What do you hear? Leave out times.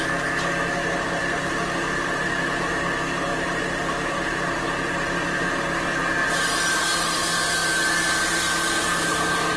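A stone-cutting machine with a 15-inch circular blade, belt-driven and water-fed, running steadily with a whine.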